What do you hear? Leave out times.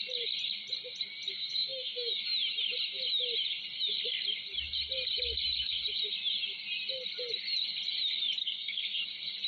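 Natural bush ambience: a dense, steady chorus of many high chirping calls from birds and insects. A lower call repeats in short pulses through much of it.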